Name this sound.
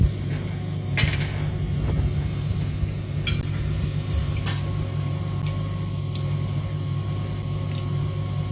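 cutlery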